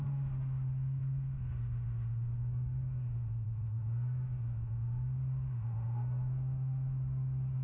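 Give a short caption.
Snowmobile engine running under way.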